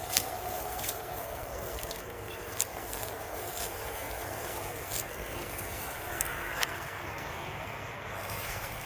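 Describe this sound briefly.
Two women talking quietly outdoors over a steady low hum, with a few faint light clicks and rustles.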